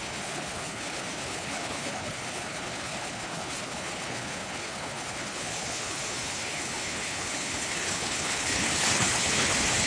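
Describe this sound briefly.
Khe Van waterfall.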